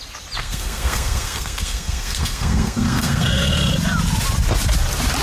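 Mountain gorilla's low rumbling vocalization, swelling about three seconds in, with scattered sharp cracks throughout.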